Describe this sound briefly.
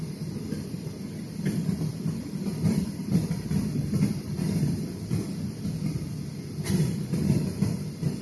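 Steady low rumble inside an airliner cabin as the jet taxis.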